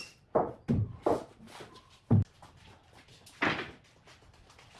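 Wooden knocks and clunks, about five at irregular intervals over the first four seconds, as wooden cabinet parts are handled; the last is a longer, rougher one.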